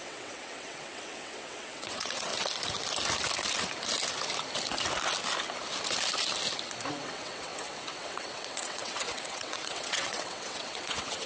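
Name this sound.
leaf wrapping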